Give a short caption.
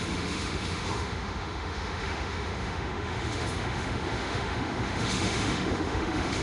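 A train running close by, a steady low diesel engine rumble that grows louder.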